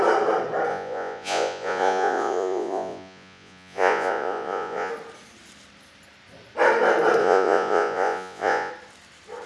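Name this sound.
dog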